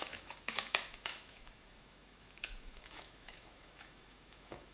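Heart-shaped oracle cards being shuffled by hand, a quick run of card snaps and clicks in the first second or so, then a few softer clicks as a card comes out of the deck and is laid down.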